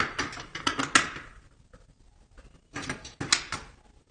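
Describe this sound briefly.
Metal hand tools and steel bolts clinking on a Hondamatic transmission case as the cover bolts are loosened with an L-shaped socket wrench and lifted out by hand: irregular sharp clinks and ticks, with a few longer scrapes.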